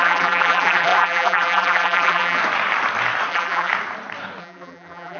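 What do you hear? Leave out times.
Large audience applauding.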